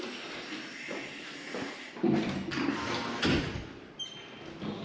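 A glass entrance door swinging shut with a thump about two seconds in, and a second knock about a second later. A short high tone sounds near the end.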